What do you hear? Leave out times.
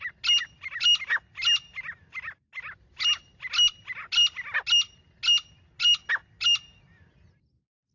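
Grey francolins calling.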